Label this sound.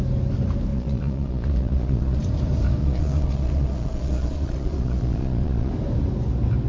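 car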